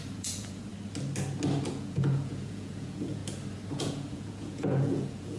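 Plastic Lego plates being pressed onto a build and handled on a wooden table: a string of irregular light clicks and clacks, the loudest about four and a half seconds in.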